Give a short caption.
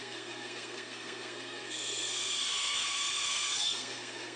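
Bandsaw running with a steady motor hum, its blade cutting through a 2x4 block.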